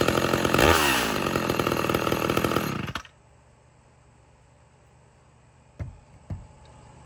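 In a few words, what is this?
chainsaw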